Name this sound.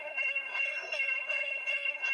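crossing bell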